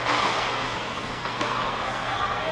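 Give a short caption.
Ice hockey play in a large rink: skates scraping the ice, several sharp stick-and-puck knocks and distant players' shouts, over a steady low hum of the arena.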